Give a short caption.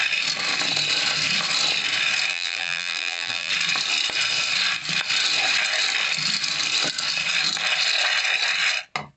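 Raw peanuts being stirred with a wooden spoon in a wide aluminium pan as they dry-roast, the nuts scraping and rattling against the metal in a dense, steady rustle.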